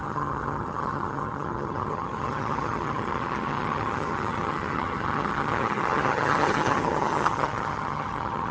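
Steady road traffic going by, with one heavier vehicle's engine swelling as it passes about five and a half to six and a half seconds in, then fading.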